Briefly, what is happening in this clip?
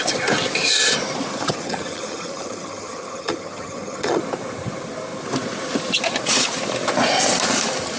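Bursts of rapid camera-shutter clicks.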